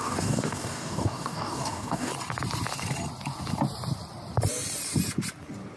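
Scattered sharp clicks and knocks from hands-on work over steady outdoor background noise, with two louder knocks about three and a half and four and a half seconds in.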